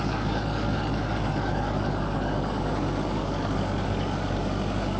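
Kubota MU4501 tractor's four-cylinder diesel engine running steadily under load while its 8-ft rotavator churns through the soil.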